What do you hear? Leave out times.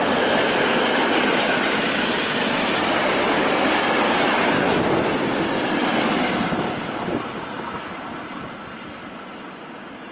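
Freight train of car-carrier wagons loaded with vans approaching and passing close by at speed.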